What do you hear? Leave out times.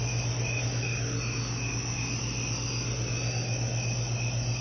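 Crickets calling steadily at night, a fast pulsing chirp that never lets up, over a low steady hum.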